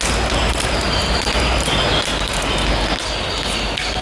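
Wood campfire crackling: irregular sharp pops and snaps, several a second, over a low steady rumble that drops away about three seconds in.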